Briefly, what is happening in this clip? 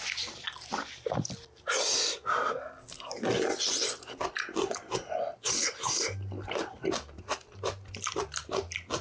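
Close-miked eating sounds: wet chewing and quick mouth clicks, broken several times by loud noisy slurps.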